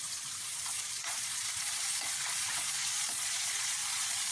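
Chopped onions sizzling in hot oil in a metal kadhai as they start to sauté, with a spatula scraping and clicking against the pan while stirring; one sharper click about a second in.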